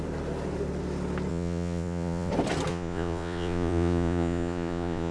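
Off-road Jeep engine running steadily. A knock comes about two and a half seconds in, and the engine note swells and falls about a second later.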